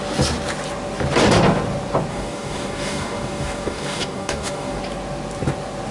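Metal bench scraper pressed down through a ball of bread dough onto a silicone baking mat, with soft taps and handling sounds and one louder knock about one and a half seconds in.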